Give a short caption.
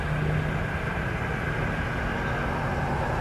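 Steady low rumble of motor-vehicle engines and traffic.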